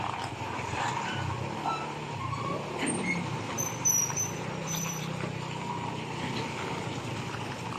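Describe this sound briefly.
Hino 700 tractor unit's diesel engine running while the truck and its container trailer are manoeuvred.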